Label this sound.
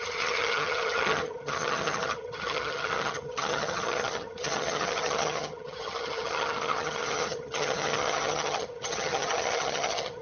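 wood lathe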